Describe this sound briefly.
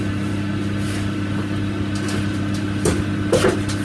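Steady electric hum of an egg incubator's fan motor.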